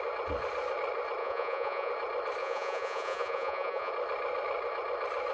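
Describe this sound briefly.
Huina radio-controlled model wheel loader running, a steady whir of its small electric drive and gear motors.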